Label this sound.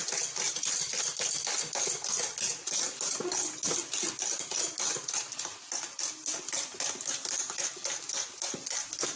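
spoon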